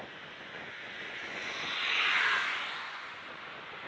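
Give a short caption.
Wind rushing over the microphones and tyre noise from a bicycle rolling along a paved road.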